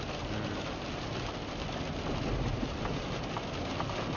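Heavy rain falling on a car's windscreen and roof, heard from inside the car as a steady hiss with scattered drop ticks, over the low rumble of the car driving.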